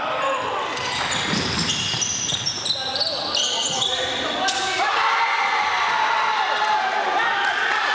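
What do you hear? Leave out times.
Basketball game sounds in a large gym: a basketball bouncing on the hardwood floor amid players' voices, echoing in the hall.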